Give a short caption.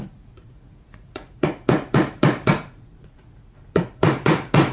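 Locking pliers working rivets out of a 2015 MacBook Pro's aluminium top case.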